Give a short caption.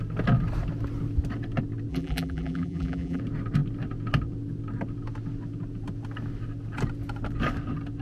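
Irregular small clicks, taps and rustles of hands working thin thermostat wires into the plastic terminal blocks of a zone control panel, over a steady low hum.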